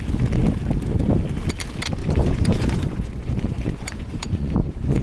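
Mountain bike rolling down a loose-stone singletrack, heard from a rider-mounted action camera: wind rushes over the microphone in a continuous, surging low rumble. Sharp clicks and knocks from the bike and its tyres on the stones come through several times.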